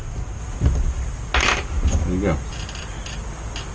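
Hands handling and tightening a small 3D-printed plastic line trimming rig, with one sharp click about one and a half seconds in and a few faint ticks later.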